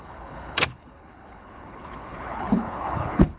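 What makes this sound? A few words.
car boot lid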